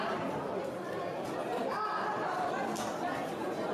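Crowd of spectators chattering and calling out around a boxing ring, with louder single voices near the start and about two seconds in. One sharp click about three seconds in.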